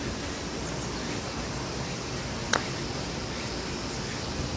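A single click of a putter striking a golf ball, a little over halfway through, over a steady outdoor background hush.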